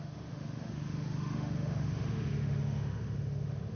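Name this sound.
vehicle engine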